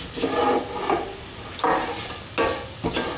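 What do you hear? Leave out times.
Fennel seeds, cinnamon, cloves and peppercorns frying in oil in a nonstick pan, stirred with a spatula.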